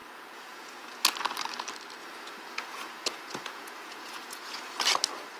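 Over-activated foam ball slime being pressed with the fingers, the foam beads crackling and popping in a few short bursts, loudest about a second in and about four and a half seconds in.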